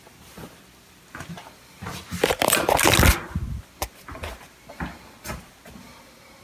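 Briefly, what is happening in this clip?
Senco cordless 18-gauge finish nailer firing a nail.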